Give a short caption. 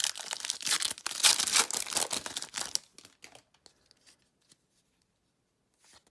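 A baseball card pack's wrapper being torn open and crinkled.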